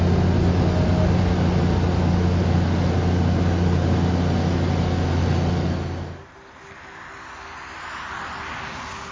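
Steady, loud drone of a light propeller aircraft's engine heard from inside the cockpit, with a low steady hum. It cuts off abruptly about two-thirds of the way through, and a quieter whoosh of a vehicle passing by follows.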